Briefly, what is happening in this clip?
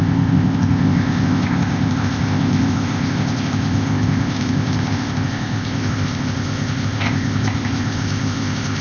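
A steady low mechanical hum, unchanging throughout, over a faint sizzle of chicken livers simmering in sauce in a stainless steel pan.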